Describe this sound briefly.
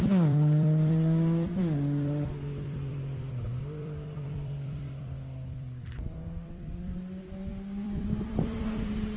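2011 Triumph Speed Triple 1050's inline three-cylinder engine, through an Arrow 3-in-2 titanium exhaust with the dB killer removed, accelerating hard with rising revs and snapping through two quick upshifts.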